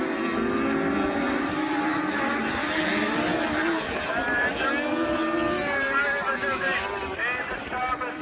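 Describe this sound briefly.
Several autograss single-seater specials racing, their engines revving hard up and down through the bends and gear changes, with a few engine notes overlapping.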